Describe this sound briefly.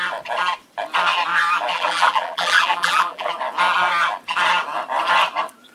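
A common blackbird sings two short warbling phrases. After a brief pause, ducks quack loudly and rapidly in long runs of calls with short breaks.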